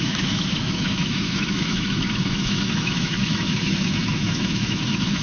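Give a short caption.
A steady mechanical hum with a hiss over it, unchanging in level.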